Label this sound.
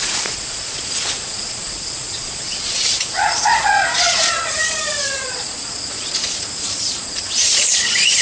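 rooster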